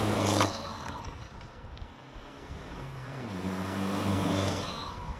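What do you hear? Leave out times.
Stage 2 remapped Hyundai Verna 1.6 CRDi diesel with an aftermarket downpipe and a smaller muffler, driven hard past the camera several times. Its engine note rises under acceleration.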